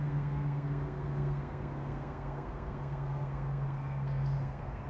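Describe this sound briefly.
Distant city traffic as a steady rumble.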